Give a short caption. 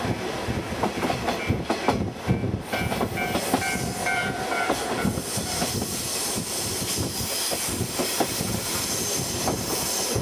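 Running noise of a KiHa 48 diesel railcar heard through open trolley-car windows at speed: wheels clattering over the rails with the diesel engine running underneath.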